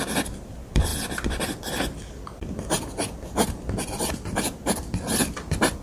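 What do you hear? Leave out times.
Graphite pencil scratching across paper in bursts of short strokes with brief pauses, first drawing outlines and later shading in rapid back-and-forth strokes.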